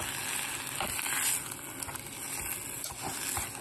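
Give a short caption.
Sliced marinated pork and onion sizzling in a hot oiled granite-coated pot.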